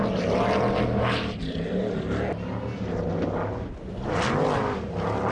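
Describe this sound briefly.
Cigarette offshore powerboat engines running hard at speed, their pitch rising and falling as the boats bounce through the waves.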